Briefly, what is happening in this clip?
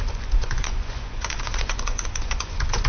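Computer keyboard typing: irregular runs of keystroke clicks with short pauses between them, over a low steady hum.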